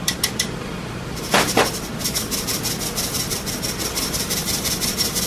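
Fine-mesh metal sieve being worked by hand over a glass bowl to sift cinnamon and almond powder. A few light clicks and two sharp knocks come first, then a rapid, even ticking of the mesh being tapped runs on.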